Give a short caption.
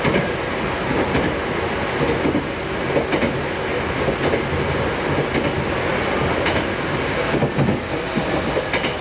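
Keikyu old 1000-series electric train running.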